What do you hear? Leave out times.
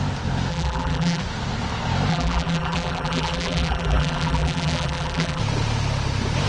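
Engine of an off-road 4x4 running steadily at low revs as it crawls along a muddy track, its note wavering slightly.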